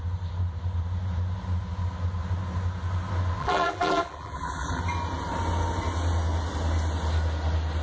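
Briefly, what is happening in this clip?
Union Pacific intermodal freight train passing.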